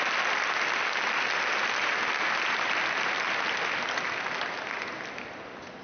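Large arena audience applauding steadily, then dying away over the last two seconds.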